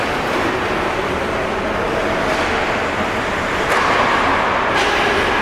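Ice hockey play on a rink: a steady rush of skating and rink noise, with two sharp knocks about three and a half and four and a half seconds in.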